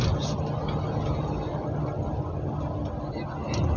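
Steady low rumble of road and engine noise inside a vehicle driving along a highway.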